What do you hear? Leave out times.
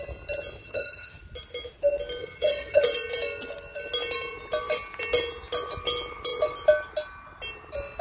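Large brass cowbells on the leather collars of grazing cows clanging irregularly as the cows move their heads. At least two bells of slightly different pitch ring over each other.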